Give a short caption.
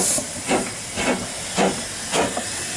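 Narrow-gauge steam locomotive hissing steam.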